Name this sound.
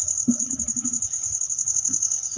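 insects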